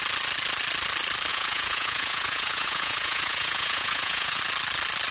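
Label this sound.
impact wrench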